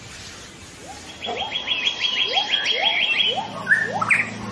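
Tropical forest birds calling: a fast trill of about a dozen repeated high notes alongside a string of short rising whistled notes, followed by a few sharper chirps near the end.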